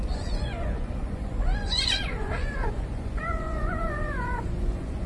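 Kittens meowing: a faint meow, then the loudest one about one and a half seconds in, falling in pitch, a long drawn-out meow around three and a half seconds in, and another starting near the end.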